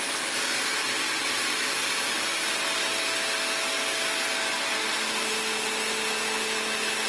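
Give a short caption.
Hamilton Beach centrifugal juicer running steadily, loud, as it juices apple halves.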